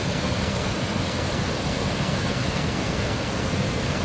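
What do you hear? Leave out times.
Waterfall in heavy flood flow: a steady, loud, deep rush of falling white water that does not let up.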